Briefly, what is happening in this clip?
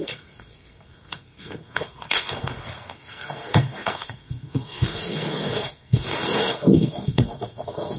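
Rustling and crinkling of a diamond-painting canvas and its plastic release sheet as they are handled and folded back, with small taps and clicks, in two louder spells.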